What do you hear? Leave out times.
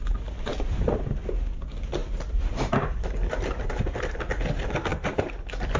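Stiff clear plastic packaging being pried and cut open by hand, with irregular crinkling and clicking of the plastic.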